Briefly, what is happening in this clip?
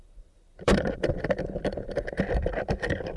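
Underwater rushing, splashing and knocking with sharp clicks, heard through a submerged camera as a spearfisher struggles with a speared fish among rocks.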